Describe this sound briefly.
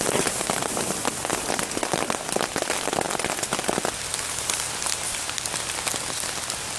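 Steady rain falling on a tarp shelter.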